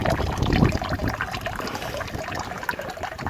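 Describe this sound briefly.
Water trickling and splashing around an outboard motor's lower unit in the water.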